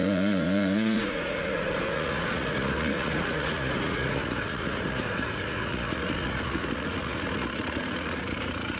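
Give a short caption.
2018 KTM 300XC two-stroke single running through its stock pipe and FMF Turbine Core 2.1 silencer under hard acceleration.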